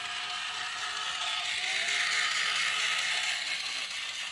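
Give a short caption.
Toy train running around a Christmas-village track, its small motor and gears clattering steadily.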